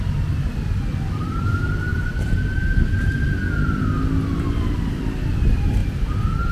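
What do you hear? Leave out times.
An emergency-vehicle siren wailing slowly: each cycle climbs gently.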